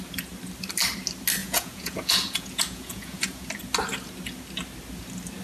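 Mini pig smacking and sucking at the floor as it licks up the last drops of watermelon juice: scattered short wet mouth clicks over a faint steady hum.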